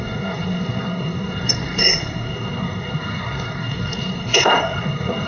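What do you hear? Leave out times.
Metal cutlery clinking against small ceramic dipping bowls.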